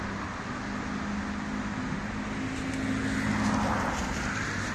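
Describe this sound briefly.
Road traffic on a rain-wet avenue: a steady engine hum.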